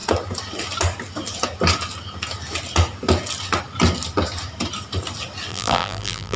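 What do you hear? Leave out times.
Hands working an oiled porotta dough log on a stone countertop, making many soft wet taps and squelches as the dough is pressed, rolled and stretched.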